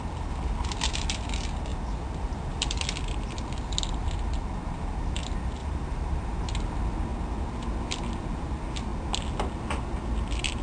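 Short clusters of light clicks and scrapes from a toy mouse being jiggled and dragged on a stone step, over a steady low rumble.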